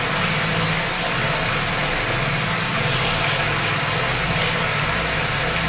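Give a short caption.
Water from a bathroom wall tap running at full flow into a brim-full tub, a steady splashing rush as the tub overflows.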